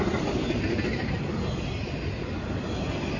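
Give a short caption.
Double-stack container cars of a CSX intermodal freight train rolling steadily past at close range: a continuous rumble of wheels on the rails. The train is running slower than usual.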